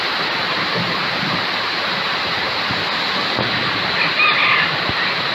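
Steady hiss of rain falling over wet grass and mud, with a brief high call about four seconds in.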